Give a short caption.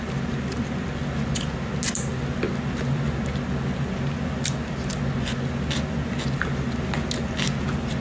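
Cooked crab legs being broken open by hand.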